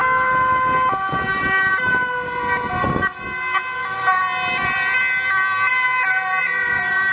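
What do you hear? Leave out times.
Sirens of several emergency vehicles (ambulances, Red Cross ambulances, police and a fire engine) sounding at once as they pass on an urgent run, their alternating-pitch tones overlapping.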